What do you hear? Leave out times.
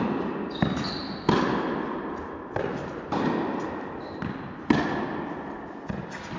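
Tennis balls struck by rackets and bouncing on an indoor court.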